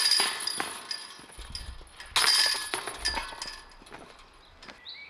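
Disc golf basket chains crashing and jingling twice as discs hit them, about two and a half seconds apart, each hit ringing out and fading.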